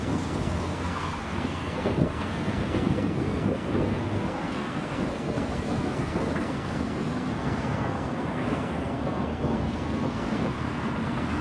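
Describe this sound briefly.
A tram running along its rails among steady street traffic noise, with wind on the microphone.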